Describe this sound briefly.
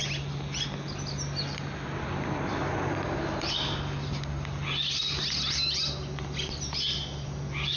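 Red-rumped swallows twittering.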